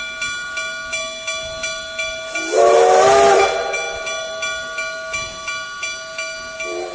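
A clock ticking about twice a second over a steady ringing chime tone. About three seconds in, a loud steam locomotive whistle blows for about a second, several notes at once, with a hiss of steam. A short, fainter whistle toot comes near the end.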